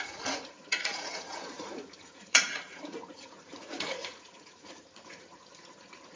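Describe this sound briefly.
Steel spatula scraping and clinking against the metal cooking pot while stirring watery duck curry. There are a few sharp knocks of metal on metal, with softer scraping in between.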